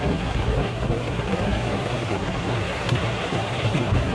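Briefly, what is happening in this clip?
Steady rain falling on wet ground, a dense hiss with a low rumble underneath. It changes abruptly in character several times.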